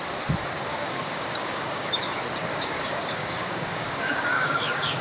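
Steady rushing noise of a swollen, fast-flowing flooded river with wind on the microphone, and a low bump about half a second in. From about two seconds in, small birds chirp repeatedly with short, high, falling notes.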